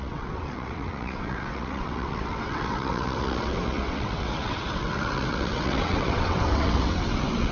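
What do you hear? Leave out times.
Electric city buses and street traffic heard outdoors: mainly tyre and road noise from buses driving by, with no engine sound. The sound changes abruptly several times.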